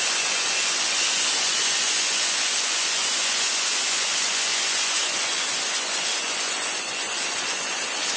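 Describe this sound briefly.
QEP bridge wet tile saw with a DeWalt diamond blade cutting through a large-format tile.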